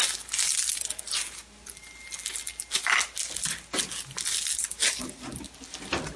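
Clear slime packed with bingsu beads (small plastic beads) being squeezed and pressed by hand, giving many irregular crunches and crackles, one louder pop about two and a half seconds in.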